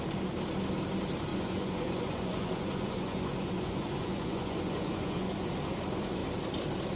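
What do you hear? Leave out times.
Mobile crane's diesel engine running steadily, holding a steel truss on the hook.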